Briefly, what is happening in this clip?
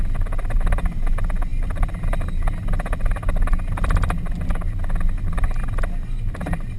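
Off-road vehicle driving slowly over a rough dirt and rock track, heard from inside the cabin: a steady low engine drone with frequent knocks and rattles from the bumpy ground.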